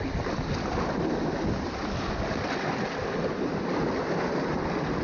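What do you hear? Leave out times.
Small waves washing and breaking against shoreline rocks in a steady rush, with wind buffeting the microphone.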